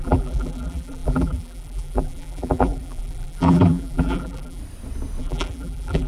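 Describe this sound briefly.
Lego Technic plastic parts being handled as pneumatic tubing is pushed onto the cylinder fittings: irregular small plastic clicks and taps.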